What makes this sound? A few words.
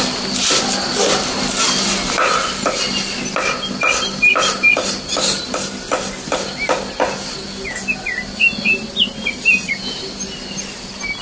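clattering dishes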